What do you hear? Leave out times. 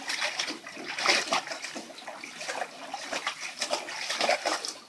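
A Portuguese Water Dog splashing about in the water of a plastic kiddie pool.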